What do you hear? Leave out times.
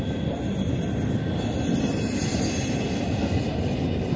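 Union Pacific intermodal freight train rolling past, its cars' wheels on the rails making a steady rumble.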